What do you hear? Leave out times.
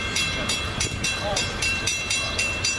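Long Island Rail Road DE30AC diesel-electric locomotive approaching, its engine rumbling and growing louder as it nears.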